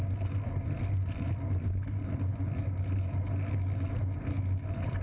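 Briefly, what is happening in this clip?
Loud, steady low rumble of road vibration and wind picked up by a bicycle's seat-post-mounted GoPro Hero 2 as the bike rolls through city traffic, with car and taxi noise mixed in.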